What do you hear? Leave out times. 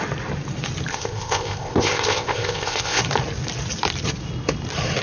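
Hands crushing and crumbling soaked red dirt blocks in a basin of muddy water: irregular gritty crunching and crackling mixed with wet sloshing.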